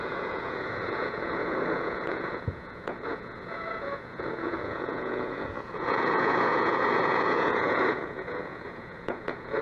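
Cariole 6-band portable radio on the shortwave band hissing with static as the dial is tuned, with a few sharp crackles, short snatches of tone, and a louder two-second rush of static about five and a half seconds in. It is weak shortwave reception, a signal that is not very good.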